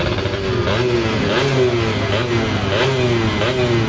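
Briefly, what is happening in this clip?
Dirt bike engine being revved in blips.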